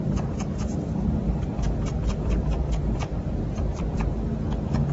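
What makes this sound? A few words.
clicks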